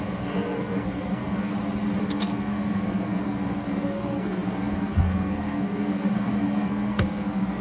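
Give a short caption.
A steady low hum with a few sharp metallic clicks and taps as a wheel speed sensor is pushed and fastened into the differential housing at the axle stub.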